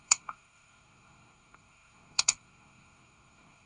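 Computer mouse clicked in two quick pairs, one at the start and another about two and a half seconds in, with near silence between.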